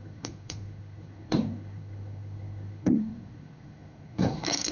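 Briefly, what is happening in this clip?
A few clacks of the espresso machine's steam dial and a faint hum.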